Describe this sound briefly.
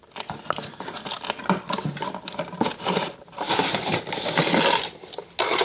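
Cardboard box insert and wire twist ties rustling and crinkling as the ties are untwisted and pulled through the cardboard.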